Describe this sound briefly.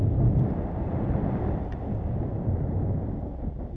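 Wind rushing over the camera microphone from the airflow of a tandem paraglider in flight. It is a loud, deep buffeting that surges and eases irregularly.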